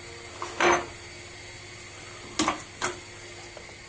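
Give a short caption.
Kitchenware clinking as fig jam is ladled from a steel pot through a plastic funnel into a glass jar: a metal spoon knocks against the pot rim, funnel and jar. About eight sharp clinks and knocks.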